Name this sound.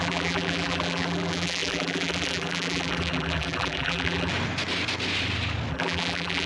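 machine gun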